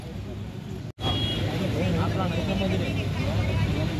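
Outdoor street background: a steady low rumble of traffic and engines with people talking over it. A brief dropout about a second in, after which the voices and rumble are louder.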